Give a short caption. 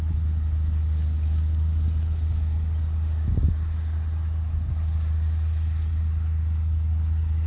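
Heavy diesel engine of earthmoving machinery running steadily at a low, even pitch, with a few short clanks.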